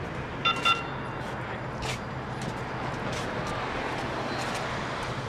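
Light rail train approaching a station platform, a steady running noise with a low hum, and street traffic around it. About half a second in come two short high beeps in quick succession.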